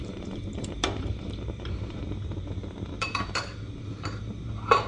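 Plastic spatula scraping and tapping against a nonstick frying pan as diced shrimp and fish are stirred, over a light sizzle, with a sharper clack near the end.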